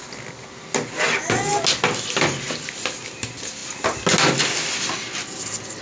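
Cardboard tablet box being opened by hand: the lid is worked off the base with a few rubbing, scraping knocks, the loudest about two-thirds of the way through as the lid is moved aside and put down.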